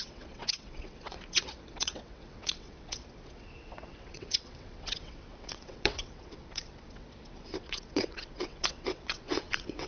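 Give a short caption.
Close-miked chewing of egg chow mein noodles.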